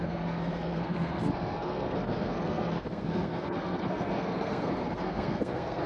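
Inside a moving car: steady road and engine noise, with a low hum that weakens about halfway through.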